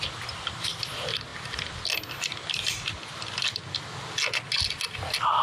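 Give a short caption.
Small irregular clicks and rattles as a star knob is threaded onto a bolt by hand, fastening a kayak cradle's mounting plate to a roof-rack bar.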